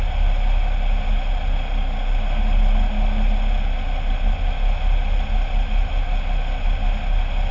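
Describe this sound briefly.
Jeep Wrangler LJ's 4.0-litre straight-six engine idling steadily, heard from underneath the vehicle.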